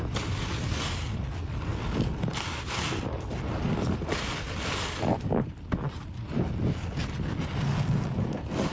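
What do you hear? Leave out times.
A soaked sponge full of thick suds squeezed over and over by a gloved hand in a basin of foam: wet squelching and squishing of foam, in irregular repeated squeezes.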